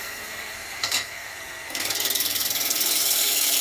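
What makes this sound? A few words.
wood lathe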